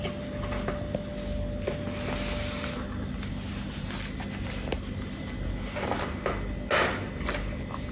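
Young kittens playing: faint scratching and light tapping of small paws and claws, with one sharp knock a little under seven seconds in.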